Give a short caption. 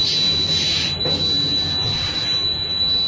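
CNC machining centre running: a steady high-pitched whine.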